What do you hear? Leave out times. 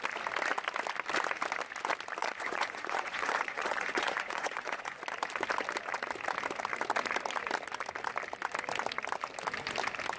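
Crowd applauding.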